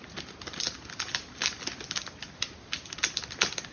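Clear plastic cellophane wrapping crinkling as it is handled by hand, in quick irregular crackles.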